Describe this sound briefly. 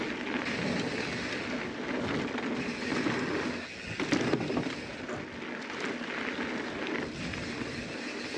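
Continuous rushing noise of a mountain bike being ridden fast downhill: tyres rolling over gravel and wooden boardwalk, mixed with wind on the microphone.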